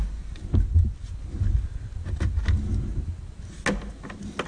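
Sharp plastic clicks and rustling as a wiring-harness connector and its wires are handled at a truck's fuse box, over a low rumble that starts suddenly just after the beginning.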